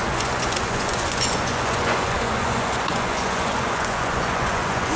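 Steady background hiss of an open-air barbecue restaurant, with a few light clicks of tableware, one sharper click about three seconds in.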